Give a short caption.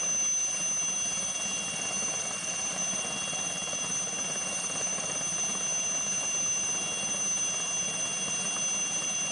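Turbomeca Artouste IIIB turboshaft engine of an Aérospatiale SA 315B Lama helicopter running on the ground with the rotors turning: a steady high-pitched turbine whine over a constant rush.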